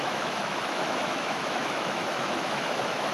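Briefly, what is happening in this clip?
Small forest stream rushing over rocks and mossy logs in little cascades: a steady, unbroken rush of water.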